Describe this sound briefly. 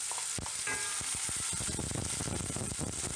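Chopped onions sizzling in hot groundnut oil in a stainless steel frying pan: a steady high hiss with many small pops.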